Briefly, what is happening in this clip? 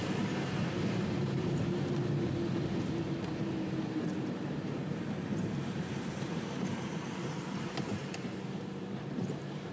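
Heard from inside a car driving in heavy rain: a steady wash of rain and wet-road noise with the car's engine running underneath.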